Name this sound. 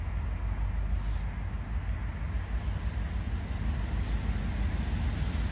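train horn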